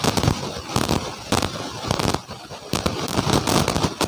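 Clip-on lavalier microphone rubbing against clothing and being handled, giving a string of irregular, sharp crackles and scrapes.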